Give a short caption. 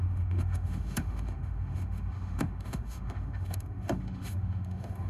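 A lawn mower engine running steadily.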